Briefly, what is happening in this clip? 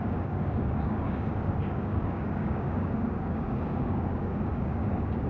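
Steady drone of a moving car's engine and tyres, mixed with the noise of surrounding traffic, picked up through an open car window.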